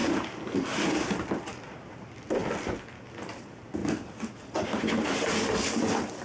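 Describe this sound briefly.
Cardboard shipping box being handled and opened by hand.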